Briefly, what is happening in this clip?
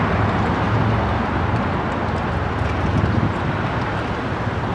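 Road traffic noise: a faint steady whine.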